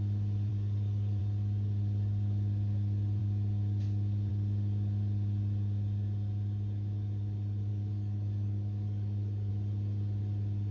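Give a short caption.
C-130J's Rolls-Royce turboprops with six-bladed propellers in flight: a loud, steady, deep propeller drone with overtones.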